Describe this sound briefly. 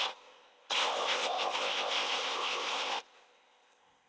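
Loud outdoor voices in three bursts, each cutting in and out abruptly, with a rough hiss over them.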